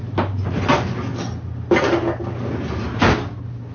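Kitchen drawers and cupboards being opened and shut while hunting for tongs: several sharp knocks, the loudest about three seconds in, over a steady low hum.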